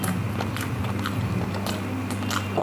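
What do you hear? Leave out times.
Close-miked chewing of a mouthful of rice and curry, with sharp wet mouth clicks scattered through, over a steady low hum.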